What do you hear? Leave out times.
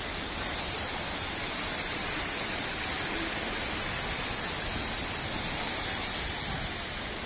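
Kapuzbaşı waterfalls pouring down a cliff into a rocky stream: a steady, loud rush of falling water with no breaks.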